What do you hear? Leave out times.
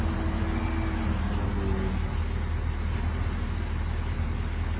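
Heavy diesel engine of recovery equipment running steadily: a constant low drone.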